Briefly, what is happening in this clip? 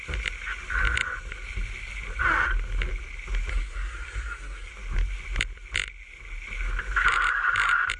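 Water rushing and splashing past the hull of an RS600 sailing dinghy under way at speed, with wind buffeting the microphone as a heavy rumble. Irregular knocks and slaps of waves against the hull come through throughout.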